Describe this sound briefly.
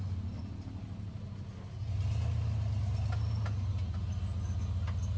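Off-road Jeep engines running at low speed as the rigs crawl over rocks, with a deep steady engine note and a few knocks.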